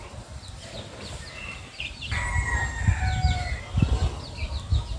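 A rooster crowing faintly about two seconds in, over faint chirping of small birds.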